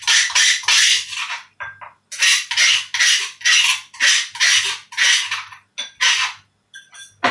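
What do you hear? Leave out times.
Pestle working in a mortar.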